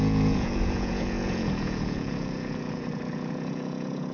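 Puch Maxi moped's 50cc two-stroke single-cylinder engine running under way. Its strong, even note drops away about half a second in, leaving a quieter, rougher running sound.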